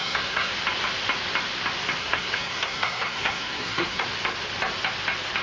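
Metal spatula tapping quickly against hamburger patties on a flat-top griddle, about four taps a second, over a steady sizzle of frying meat; the tapping stops near the end.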